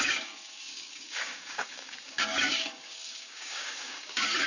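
Metal spatula scraping and stirring raw rice grains as they dry-roast in a metal wok, toasting them for roasted rice powder. The grains hiss and rattle against the pan in a few loud sweeps about two seconds apart, with softer scraping between.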